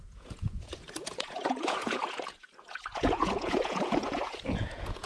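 Shallow lake water splashing and sloshing as a hand works in it at the rocky shore, in two stretches with a short break a little past halfway.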